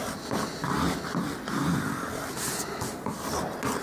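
Hands pressing down and handling cardstock on a tabletop: faint paper rubbing and rustling, with a few small sharp clicks.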